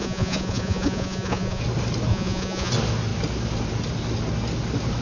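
1948 Ransomes threshing machine running steadily at work, a constant low mechanical hum with scattered light ticks and rattles.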